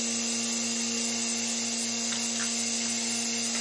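Gast 0822 oilless rotary vane vacuum pump running with a loud, steady hum.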